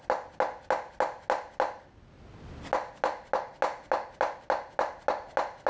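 A rubber hammer tapping a bearing into the aluminium housing of a BMW HSR active-steering actuator: sharp, evenly spaced taps about three a second, with a brief pause about one and a half seconds in. The bearing is being driven home until it seats against its stop, a metal-on-metal "tick tick".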